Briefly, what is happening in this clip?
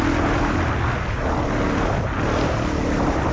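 Honda CRF250L's single-cylinder four-stroke engine running under way on a gravel and rock trail, its note rising and falling a little with the throttle.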